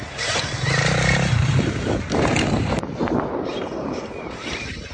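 Stark Varg electric motocross bike, set to 50 hp, ridden over a jump and along the dirt track. Its motor and drivetrain are loudest in the first two seconds and fade as it rides away.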